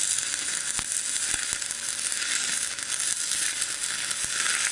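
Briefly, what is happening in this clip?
Stick (SMAW) arc welding a bead on thin sheet metal: the arc crackles and sizzles steadily, throwing spatter the whole time.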